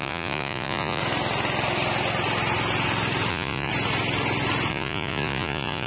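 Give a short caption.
Carlton mini rice milling machine driven by a small 6.5 hp engine, running steadily under load as it mills paddy into rice.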